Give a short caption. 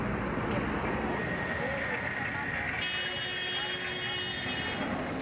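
Busy city street ambience: traffic running with voices in the background.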